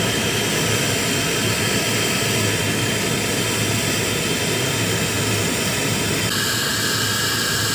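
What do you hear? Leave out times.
Handheld gas brazing torch burning with a steady hiss while heating a copper pipe joint. The sound changes abruptly in tone a few times.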